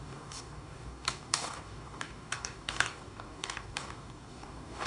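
Ballpoint pen writing numbers on paper on a clipboard: faint, irregular little ticks and scratches of the pen strokes.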